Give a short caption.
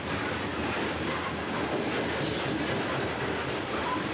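CSX coal train's loaded hopper cars rolling past, a steady loud rumble and clatter of steel wheels on rail joints, with a few brief high wheel squeals.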